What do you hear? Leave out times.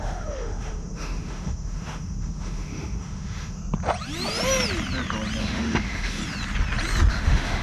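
Electric ducted fans of an E-flite A-10 Thunderbolt II RC jet whining.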